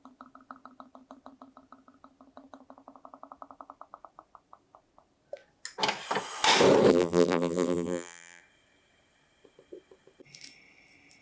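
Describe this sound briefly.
Cooking oil pouring from a bottle's spout into a frying pan in a thin, rhythmic trickle. After a loud rush of noise, banana slices go into the hot oil and sizzle as they deep-fry.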